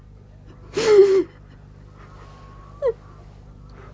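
A person's loud, voiced gasp about a second in, then a short falling whimper near the end.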